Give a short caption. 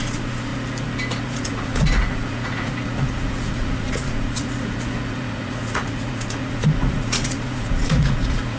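Hands handling trading cards on a tabletop: a few soft taps and slides of cards at irregular intervals, over a steady low electrical hum.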